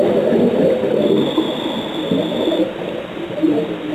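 Scuba diver's exhaled bubbles burbling from the regulator, heard underwater through the camera housing; the exhalation fades over the first couple of seconds, with a faint thin whistle in the middle.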